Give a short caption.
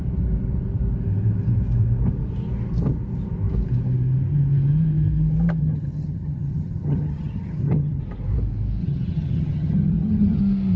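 Steady low rumble of a car's engine and road noise heard from inside the cabin in rainy traffic, with windscreen wipers sweeping the wet glass.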